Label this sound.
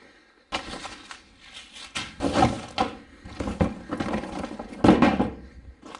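packaging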